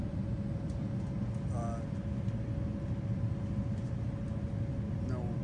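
Jet airliner cabin noise on descent: a steady low rumble from the turbofan engines and airflow, with a faint steady tone running through it.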